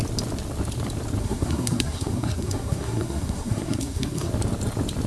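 Wood logs burning in a fireplace: a steady low rumble of the flames with scattered sharp crackles and pops, a few a second.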